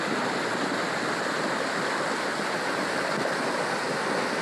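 Muddy flash-flood water rushing across flat ground, a steady, even rush.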